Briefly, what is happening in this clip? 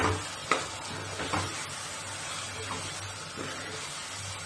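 Wooden spatula stirring chicken pieces and spice powder in a pot, scraping and knocking against the pot now and then, over a steady sizzle of the chicken cooking in its own juices.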